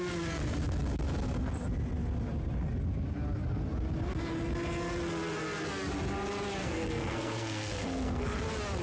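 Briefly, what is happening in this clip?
Racing motorcycles at full throttle on a closed road course, several engine notes overlapping and rising and falling in pitch as the bikes come through and pass.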